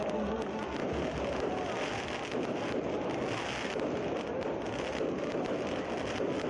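Fireworks going off: a dense, continuous crackle of many irregular sharp pops. The end of a sung serenade with guitar and trumpet fades out in the first second.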